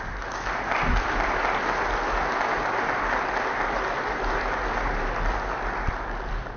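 Audience applauding, starting a moment in and going on steadily, easing slightly toward the end.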